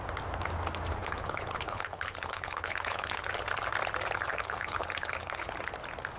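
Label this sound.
applause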